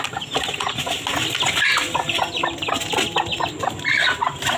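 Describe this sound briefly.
Birds clucking in short calls a few times, over small clicks and rustling.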